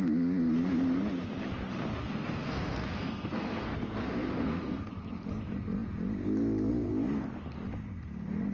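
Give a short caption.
Motocross bike engine under hard acceleration, heard from a camera on the bike.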